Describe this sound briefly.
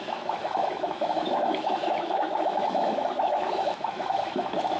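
Magic Mixies toy cauldron giving off a steady bubbling, gurgling sound while a wand stirs the water inside it.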